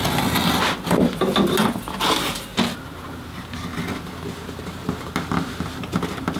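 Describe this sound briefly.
Knife trimming thick vegetable-tanned leather, the blade scraping through it in short strokes, with scattered clicks and knocks as the tools and steel rule are handled.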